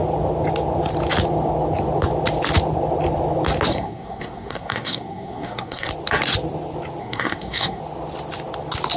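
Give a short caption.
Plastic ice cube tray being handled and flexed, giving irregular sharp clicks and crackles as fingers press on its cells to pop out the set contents.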